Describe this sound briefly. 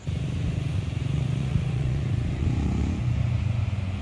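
Diesel cargo truck engine working hard up a steep climb: a low, continuous drone whose pitch wavers up and down.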